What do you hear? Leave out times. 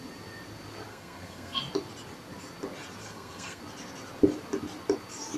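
Marker pen writing on a whiteboard, faint: scattered taps and short strokes.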